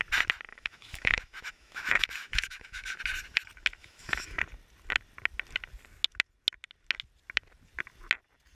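Walking with skis carried on the back, heard from a body-worn camera: irregular scrapes and knocks of ski-boot footsteps, poles and gear rubbing against the camera.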